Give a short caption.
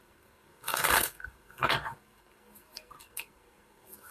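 Tarot cards being handled and dealt onto a table: a few short papery swishes and snaps as cards slide off the deck.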